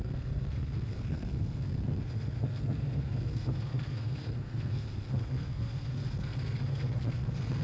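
Gemini roller coaster train running at speed on tubular steel track: a loud, steady low drone of the wheels on the rails, with rushing noise above it.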